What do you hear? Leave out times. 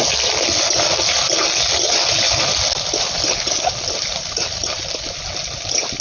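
Sliced onions sizzling as they fry in hot mustard oil in a metal karahi, while a metal spatula scrapes and clinks against the pan as they are stirred.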